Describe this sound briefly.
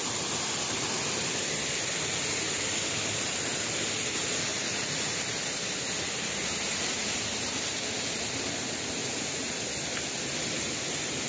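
A small waterfall rushing steadily, an even hiss of falling water with no break.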